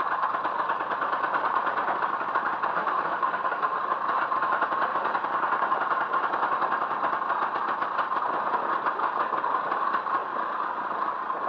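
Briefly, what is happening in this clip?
Motorcycle engine running at a steady pace while riding, its rapid firing pulses heard as an even drone with no change in speed.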